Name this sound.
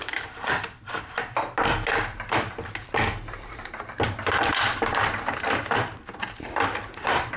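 bicycle chain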